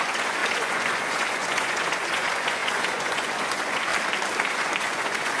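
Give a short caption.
A large audience applauding.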